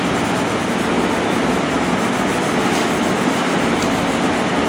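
Tissue rubbing over drawing paper, blending pencil shading: a steady scrubbing hiss.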